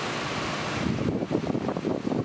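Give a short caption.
Wind buffeting a handheld camera's microphone outdoors, gusting unevenly for the first two-thirds and steadier after a cut.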